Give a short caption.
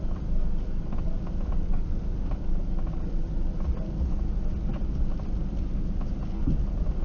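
Hymer ML-T 580 motorhome's diesel engine running steadily while the van creeps along at walking pace, heard from inside the cab.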